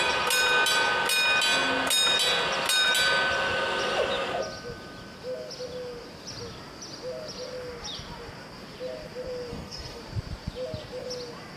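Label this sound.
crossing bell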